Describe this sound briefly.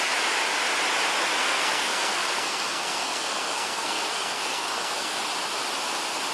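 Lower Falls of the Yellowstone River: a steady, loud rush of falling water.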